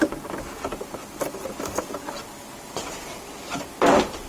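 Light scattered taps and rustles of hands handling a cardboard box, then a sudden loud thump about four seconds in as the box is moved.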